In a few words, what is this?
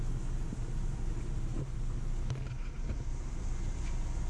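rumble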